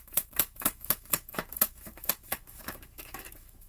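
A deck of tarot cards being shuffled by hand: a quick run of crisp card clicks, about five a second, thinning out in the second half.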